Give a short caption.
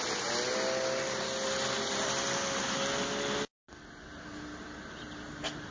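Fountain jets spraying and splashing into a pool, a steady rush of falling water.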